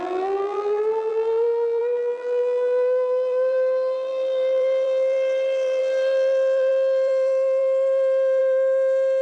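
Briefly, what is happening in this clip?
ASC T-128 rotating tornado siren sounding the steady Alert tone.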